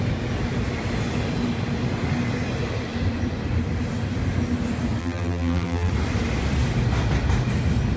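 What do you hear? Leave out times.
Intermodal freight train of double-stacked containers on well cars rolling steadily past, a continuous rumble of steel wheels on rail.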